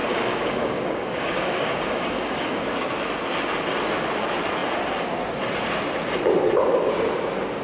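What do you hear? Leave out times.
Audience applause.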